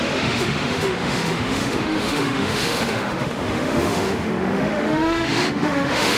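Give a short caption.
Several drift cars sliding through a turn one after another, their engines revving hard, rising and falling in pitch over one another, with tyres squealing.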